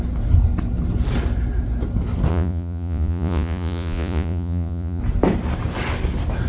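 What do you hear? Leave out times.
Cloth flag rustling as it is handled and shaken out by hand, with a few soft knocks scattered through, over a steady low hum.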